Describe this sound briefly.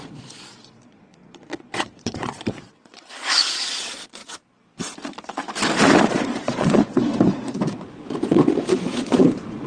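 Cardboard shipping case being opened and the shrink-wrapped hobby boxes inside handled.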